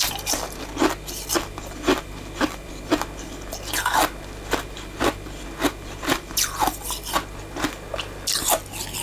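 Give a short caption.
Close-up crunching and chewing of chunks of freezer frost.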